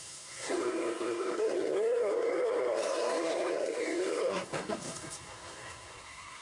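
Steam whistle of the JNR C56 steam locomotive sounding one long chord-like blast of several tones, lasting about four seconds. It cuts off with a few sharp bursts of noise, and a softer hiss follows.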